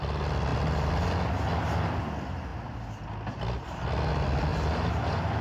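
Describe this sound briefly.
Belarus tractor's diesel engine labouring under full load, pulling a heavily loaded sugarcane trolley stuck in mud.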